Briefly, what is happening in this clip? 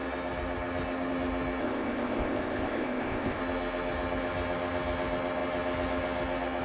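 Crown 1400-watt electric pressure washer running steadily under load, a constant motor-and-pump hum with the hiss of its high-pressure water jet spraying from the lance.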